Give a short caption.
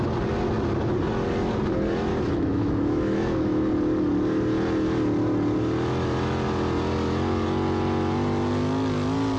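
Wingless 410 sprint car's 410-cubic-inch V8 heard from on board at racing speed on a dirt oval, its pitch rising and falling several times as it laps the track.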